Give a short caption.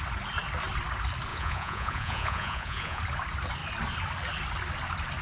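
A small river flowing: a steady, unbroken rush of water.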